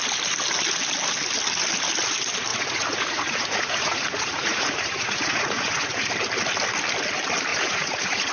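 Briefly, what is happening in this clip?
Fast-flowing floodwater pouring and splashing over stones in a canal, heard up close as a loud, even rush.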